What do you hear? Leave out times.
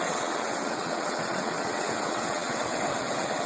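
Rushing water of a mountain river pouring over a waterfall.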